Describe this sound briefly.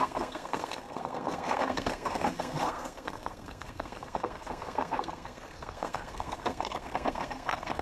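Mountain bike descending a rocky, loose-stone singletrack: tyres crunching over stones while the bike rattles and clatters with constant small knocks over the bumps.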